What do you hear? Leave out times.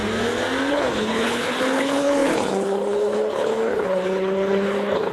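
Sports car engines accelerating hard one after another, each note rising through the revs and dropping back at every gear change.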